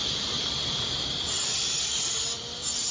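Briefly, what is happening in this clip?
Bamboo-stick cutting machine running with a steady high whine and a low hum.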